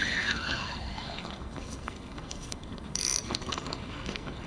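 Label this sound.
bird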